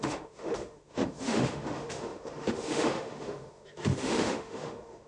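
Wooden barrel butter churn (tuluk) swung back and forth on ropes by hand, its contents sloshing inside with a swish and a knock on each swing, about once every second or so.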